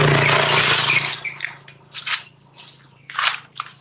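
A macaque biting and chewing a small green fruit, heard close up: a loud rustling noise for about the first second, then a run of short, separate crunches about every half second.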